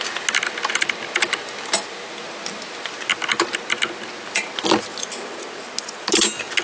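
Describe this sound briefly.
Metal hand tools and copper cable ring terminals clinking and clicking against a car battery's terminals as heavy cables are fitted, with several sharper knocks.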